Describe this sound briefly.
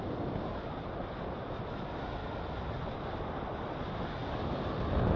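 Wind rushing over the camera microphone of a paraglider in flight, a steady noise that swells in gusts a few times.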